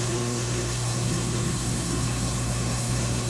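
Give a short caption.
Steady low electrical hum with hiss on the recording, unchanging, with no other sound.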